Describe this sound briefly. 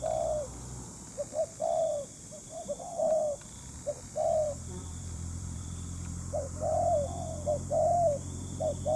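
Spotted dove cooing.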